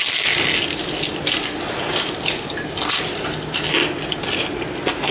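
A bite into a cheeseburger in the first half-second, followed by faint chewing with a few small mouth clicks.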